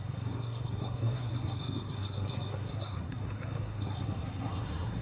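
Motorcycle engine idling steadily with a low, even rumble.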